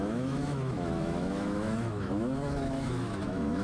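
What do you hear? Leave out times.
Kawasaki KDX 125 two-stroke dirt bike engine revving hard, its pitch rising and falling over and over as the rider accelerates out of corners and shifts gears.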